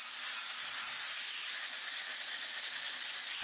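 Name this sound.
angle grinder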